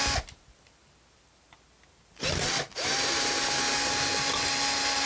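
Cordless drill-driver backing out a screw from a Schlage BE365 deadbolt's mounting plate: a short blip about two and a half seconds in, then the motor runs at a steady pitch for about two seconds and cuts off suddenly, with a short burst near the end.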